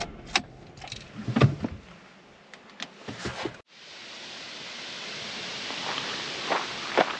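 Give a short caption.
Volkswagen New Beetle heard from inside the cabin, rolling slowly over a dirt and gravel track with the engine running and tyres crackling on stones.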